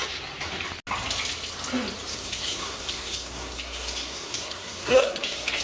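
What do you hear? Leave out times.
Young pigs in a concrete pen: steady background noise with two short grunts.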